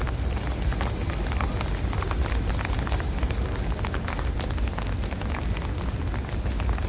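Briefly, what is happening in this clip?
Rain falling: many small drops pattering irregularly over a steady low rumble.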